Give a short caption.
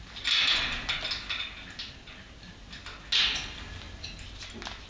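Goffin's cockatoo working its beak on the metal top of its cage: irregular clicks and taps with a few short, louder scraping bursts.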